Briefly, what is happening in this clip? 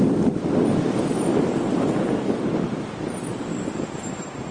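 Outdoor city noise: a low traffic rumble mixed with wind on the microphone, swelling and easing unevenly.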